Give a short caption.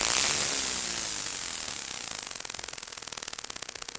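Mazda RX-8 Renesis two-rotor engine as picked up by its stock knock sensor, playing unfiltered.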